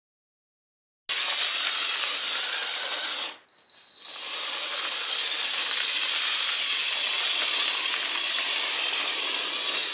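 Lego Technic train's electric motors and gearing running as the six-wheel bogies roll over Technic-beam track, a steady hissing rattle with a thin high whine. It starts after about a second and a half of silence and drops out briefly about three and a half seconds in and again near the end.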